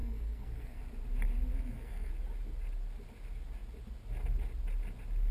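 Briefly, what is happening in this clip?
Uneven low rumble of wind buffeting the deck-mounted camera's microphone, with water slapping against a bass boat's hull.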